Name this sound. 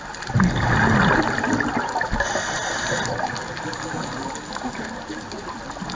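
scuba bubbles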